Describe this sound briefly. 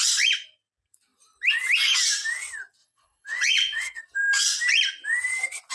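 White-faced cockatiel whistling and chattering: several short phrases of quick rising-and-falling whistled notes mixed with scratchy chatter, separated by brief pauses.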